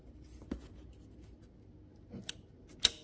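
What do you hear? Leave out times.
Irregular sharp clicks and taps of small metal and plastic parts being handled and fitted by hand, over a faint low hum.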